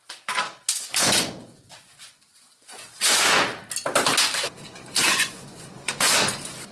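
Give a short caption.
Wood paneling and furring strips being torn off a concrete basement wall with a hammer: irregular loud knocks and cracks of wood breaking away, with boards clattering as they are dropped.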